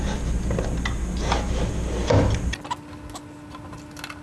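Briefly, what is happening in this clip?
Small metal hardware and an EarthX lithium battery being handled in an aluminium bracket: scattered light clicks and taps.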